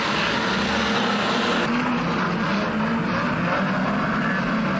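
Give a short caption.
Engines of a pack of pre-1975 saloon banger-racing cars running hard together around a shale oval, a dense, steady drone of several engines at once.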